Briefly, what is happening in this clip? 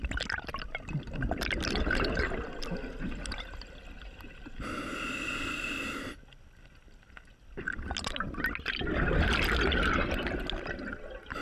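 Scuba diver breathing through a regulator: a hissing inhale with a faint whistle.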